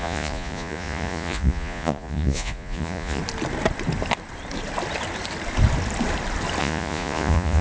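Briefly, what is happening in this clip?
Wind buffeting the microphone in gusts, with scattered sharp clicks and knocks as the plastic panels and clips of a folding hard-shell kayak are handled and fastened together.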